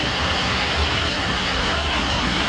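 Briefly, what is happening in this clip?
Steady rain splashing onto water pooled on top of a large round water jar, with a thin stream trickling from a plastic downpipe.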